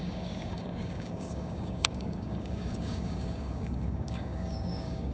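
A single sharp click from a baitcasting reel about two seconds into a cast, over a steady low rumble with a faint even hum. A short high chirp follows near the end.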